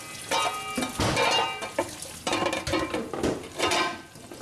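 Metal pot lid clanking and scraping repeatedly against the rim of a frying pan as it is worked into place, ringing with each knock, over the sizzle of lobster in tomato sauce frying underneath.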